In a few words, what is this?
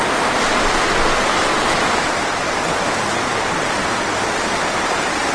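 river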